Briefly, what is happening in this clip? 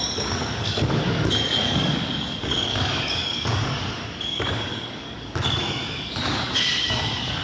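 Handball training on a wooden sports-hall floor: handballs bouncing, with many short high squeaks of players' shoes on the court, echoing in a large hall.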